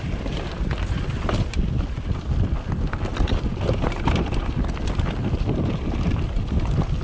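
Wind buffeting the microphone while a Scott Genius 750 mountain bike rolls fast over a dry dirt trail. The tyres rumble over the ground, with many short clicks and rattles from gravel and the bike.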